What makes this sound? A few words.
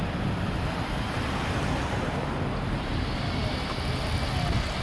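wind noise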